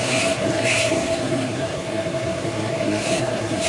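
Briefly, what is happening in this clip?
Cotton fabric rustling and rubbing as hands work along the gathered seam of an apron's ruffles, in several short bouts.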